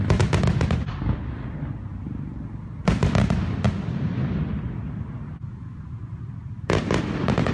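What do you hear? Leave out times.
Aerial firework shells bursting in the night sky.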